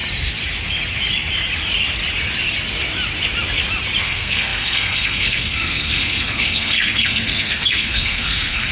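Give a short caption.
A dense chorus of many small birds chirping and twittering continuously, with a few louder single calls standing out now and then.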